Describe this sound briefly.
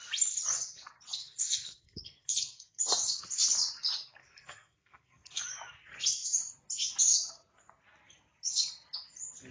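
Animals calling in a tree.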